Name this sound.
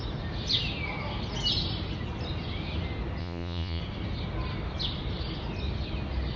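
bird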